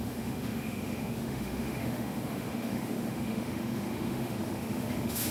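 Steady mechanical hum of restaurant kitchen fans, with a faint high squeak repeating a little more than once a second.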